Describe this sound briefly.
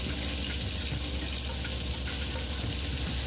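Battered catfish fillets frying in hot oil in a stainless steel pan: a steady sizzle, with a low hum underneath.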